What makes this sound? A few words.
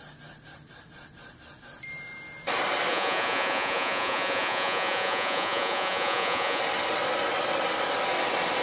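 hair dryer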